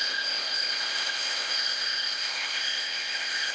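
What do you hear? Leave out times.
Band saw running and cutting through a fiberglass sheet: a steady high whine with a rasping hiss.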